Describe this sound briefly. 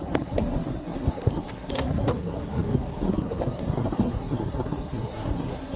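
Wind buffeting the microphone of a Garmin VIRB action camera mounted on a road bike riding at about 30 to 37 km/h, over a steady hiss of tyres on tarmac.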